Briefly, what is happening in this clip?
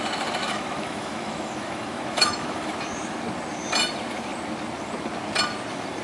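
Sterndrive engine of a Sea Swirl Striper 2101 idling as the boat moves slowly past, a steady low rumble.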